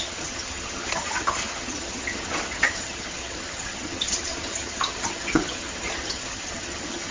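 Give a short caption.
Shower water running: a steady hiss of spray with scattered drips and small splashes on the shower tray.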